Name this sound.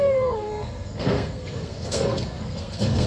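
dog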